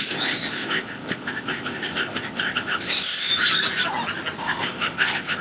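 Free-range native chickens, with chicks peeping in short, high, repeated calls at the start and again about two and a half seconds in, and a lower call from a bird a little later.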